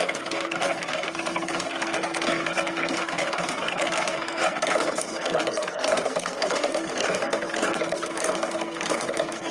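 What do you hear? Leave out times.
Drill press table being cranked down and back up on its column rack through a homemade gear-driven lift: a fast, steady clatter of meshing teeth, with a steady tone that cuts in and out. The rebuilt mechanism is running smoothly.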